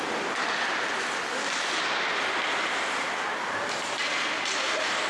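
Ice hockey play on a rink: skate blades scraping and carving the ice in a steady hiss, with a few sharp clacks from sticks and puck near the end.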